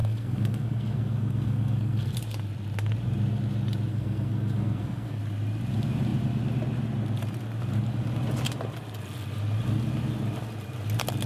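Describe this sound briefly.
Toyota Land Cruiser 100 series engine pulling at low revs as the 4x4 crawls up a rocky track, its note swelling and easing several times. Rocks crack and crunch under the tyres now and then.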